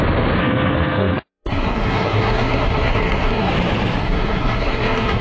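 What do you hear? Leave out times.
F-35B Lightning II hovering, its jet engine and lift fan giving a loud, steady jet noise.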